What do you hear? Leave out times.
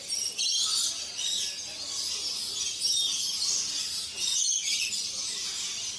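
Many birds calling at once: shrill chirps and screeches that overlap.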